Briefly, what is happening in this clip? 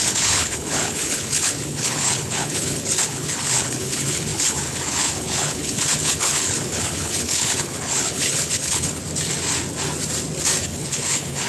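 Hands crushing and crumbling a dry, dusty pot-shaped block of crumbly stone-like material, with dense, irregular crunches and crackles as it breaks. Grit and powder pour through the fingers.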